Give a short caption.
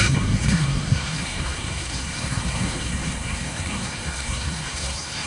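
Stir-fried crab sizzling in a hot pan.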